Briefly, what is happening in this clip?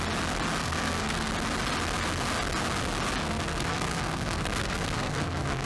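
Street stock race car's engine running hard at racing speed, heard loud and close from a camera on its hood.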